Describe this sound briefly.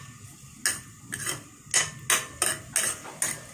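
Stainless steel spatula tapping and scraping against a stainless steel pan as garlic is stirred in a little oil, with a faint sizzle.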